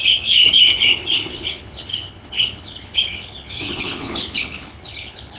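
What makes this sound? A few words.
birds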